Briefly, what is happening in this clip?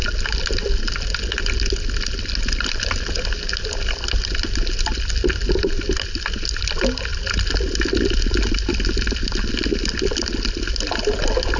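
Underwater sound from a snorkeler's GoPro: a muffled wash of water gurgling and sloshing, with many small clicks and crackles.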